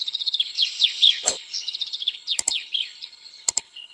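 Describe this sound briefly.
Canary singing.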